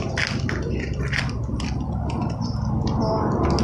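Plastic toy packaging handled and pulled open by hand: a few sharp crinkles and clicks in the first second and a half, then quieter rustling.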